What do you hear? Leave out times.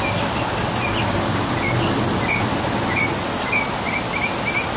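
Montgomery Ward Evergo Model E-3 industrial ceiling fan running.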